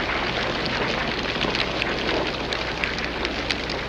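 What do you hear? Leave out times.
Fire crackling and hissing.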